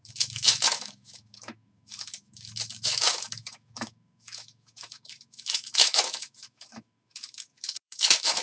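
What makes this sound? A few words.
card pack wrapper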